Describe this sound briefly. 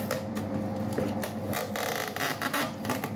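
Cardboard and plastic packaging of a water filter being handled and pulled apart: irregular rustling, crinkling and clicks throughout.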